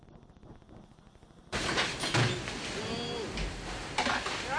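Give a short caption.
Seawater and spray washing over the deck of an offshore racing yacht in heavy weather, with wind and water loud on the microphone.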